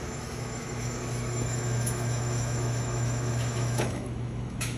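Cimbali M1 superautomatic espresso machine's pump humming steadily while pulling a shot, louder in the middle and easing off about four seconds in. Two short clicks come near the end.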